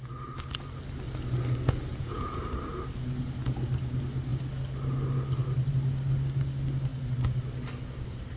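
Low, steady hum of an idling vehicle engine, swelling somewhat in the middle, with a few short, faint higher tones now and then.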